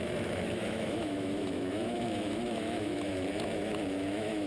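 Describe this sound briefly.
A pack of 250-class four-stroke motocross bikes racing at full throttle, heard from a camera mounted on one bike, its own engine loud and close.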